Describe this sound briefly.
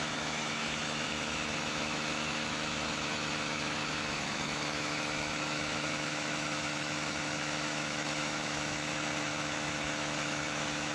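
A small engine or motor running steadily at one constant speed: an even hum with a hiss above it.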